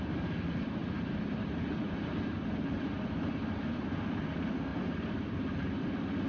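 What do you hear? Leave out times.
Steady rumble of an Intercity passenger train running at speed, heard from inside its rear coach: wheels on the rails and the car's running noise.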